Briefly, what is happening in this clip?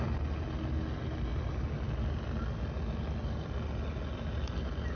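Radio-controlled scale crawler trucks driving over rough dirt and rocks.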